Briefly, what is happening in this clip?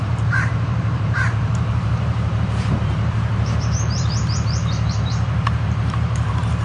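A steady low hum runs throughout, with crows cawing now and then and a few light clicks.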